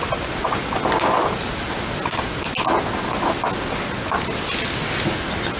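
A small scraper scraping excess hardened lip balm off the top of a filled lip balm tube tray, making short scrapes and scattered light clicks and taps.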